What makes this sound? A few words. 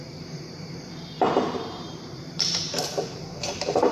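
glass bottle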